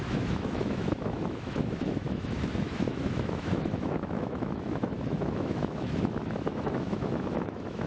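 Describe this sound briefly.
Wind buffeting the microphone in a steady low rumble, with ocean surf underneath; the wind surges briefly a couple of times.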